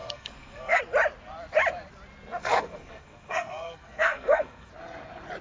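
A dog barking in a run of about seven short, sharp barks, some in quick pairs.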